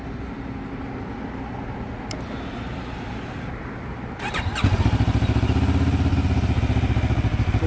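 Benelli TRK702X's 693 cc two-cylinder engine being started: the starter cranks briefly about four seconds in, the engine catches about four and a half seconds in and settles into a steady idle.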